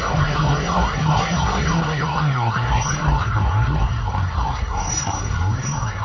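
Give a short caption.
Convoy escort siren sounding a fast, regular up-and-down yelp over a low rumble.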